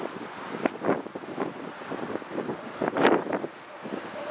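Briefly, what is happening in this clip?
Wind buffeting the camera microphone in irregular gusts.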